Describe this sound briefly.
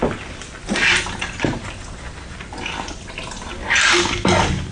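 Scattered metal clanks, knocks and scrapes of hand tools and engine parts as a cylinder head is pulled off a 6.4 Powerstroke diesel engine.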